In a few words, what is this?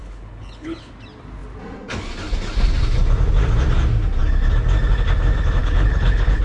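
van engine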